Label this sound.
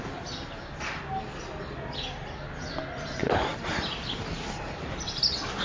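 ambience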